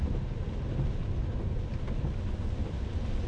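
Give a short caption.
Rainstorm ambience.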